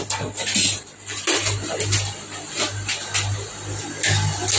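Irregular clicks, taps and short rustles of hands handling and working on a foam RC airplane on a workbench, over a low steady hum.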